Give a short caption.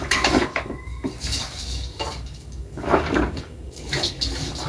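Irregular clinks, rustles and knocks of hands scooping chopped vegetables from a stainless steel bowl and packing them into a plastic jar for pickling.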